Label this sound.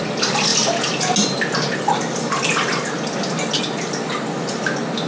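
water tap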